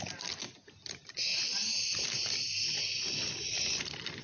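Wooden toy train cars pushed by hand along wooden track: a run of clicks in the first second or so, then a steady hiss for most of the rest.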